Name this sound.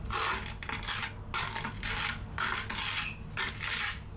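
trowel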